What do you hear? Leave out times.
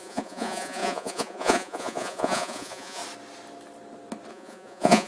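Kitchen knife slicing through packing tape on a cardboard shipping box: irregular scraping and crackling of the tape, with sharp clicks.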